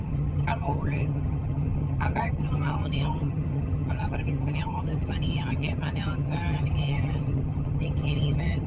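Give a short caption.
Steady low rumble of a car heard from inside its cabin.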